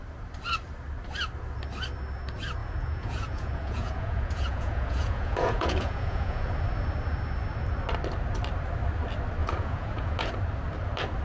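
Flat steel hand file drawn across a cast lead jig head in a few short squeaky strokes, filing the casting down. About five and a half seconds in, a sharp double clack as the file is set down on the table, followed by scattered light clicks of small metal parts being handled.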